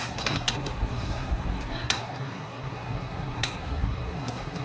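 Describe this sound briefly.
Hand tools clicking and clinking on the engine's metal as a bolt on the power steering pump mount is tried.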